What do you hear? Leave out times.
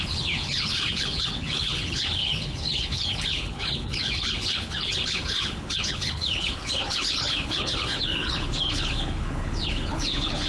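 Garden songbirds chirping and twittering continuously, many short high calls overlapping.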